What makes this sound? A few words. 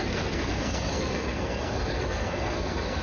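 freight train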